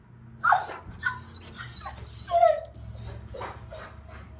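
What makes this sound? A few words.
dog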